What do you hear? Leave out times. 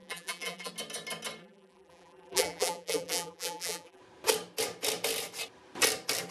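A metal scraper rasping in quick strokes against the inside of a Black & Decker Model 74 bench grinder's steel wheel guard, chipping off caked grinding dust, in two runs of rapid scraping.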